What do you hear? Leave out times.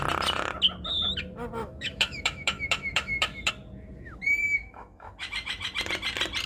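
Javan myna (jalak kebo) singing.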